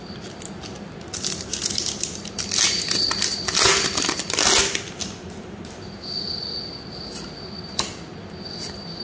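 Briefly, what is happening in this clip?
A trading-card pack wrapper being torn open and crinkled.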